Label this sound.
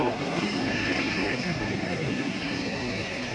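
car convoy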